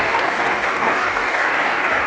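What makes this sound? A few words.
audience applause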